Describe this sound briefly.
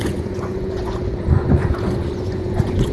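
A small boat engine hums steadily as the boat moves along the river, over a low rush of water and wind.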